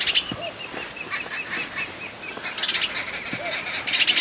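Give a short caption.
Flock of helmeted guineafowl calling: faint, harsh rattling chatter with a run of quick repeated notes.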